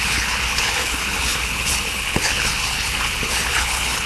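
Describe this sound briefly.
Pork and kimchi sizzling on a cast-iron cauldron lid, a steady hiss over a low rumble.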